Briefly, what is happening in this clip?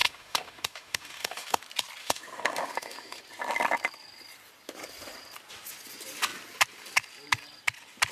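Hot oil sizzling steadily as scorpions deep-fry.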